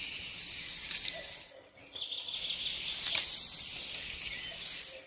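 Small metal hoe blade scraping a line through fine sand, a dry, hissy scrape in two strokes with a short pause about one and a half seconds in.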